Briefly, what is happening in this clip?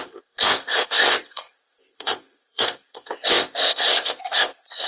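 Cordless power tool running in short bursts, driving out 12 mm bolts on a Honda EU3000is generator, with sharp metallic clattering.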